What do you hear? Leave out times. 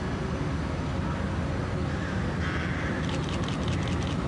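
Tram approaching on grassed track, its low running rumble growing steadily louder.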